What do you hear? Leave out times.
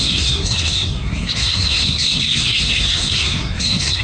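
Birds chirping in trees.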